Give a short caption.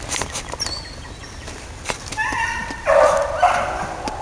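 A pack of rabbit hounds baying as they run a rabbit's track.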